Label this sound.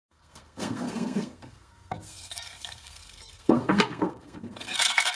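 bench grinder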